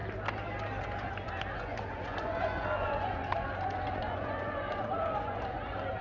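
Crowd of many people talking at once, a dense babble of overlapping voices with no single clear speaker, over a steady low hum, with a few sharp clicks.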